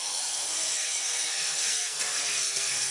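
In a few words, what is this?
angle grinder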